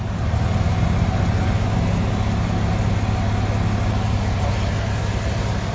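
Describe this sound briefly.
Steady low mechanical hum of a running motor.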